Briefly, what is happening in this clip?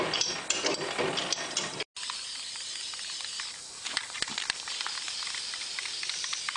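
Homemade rototiller tine rotor spinning on its shaft, with a dense metallic clatter and rattle.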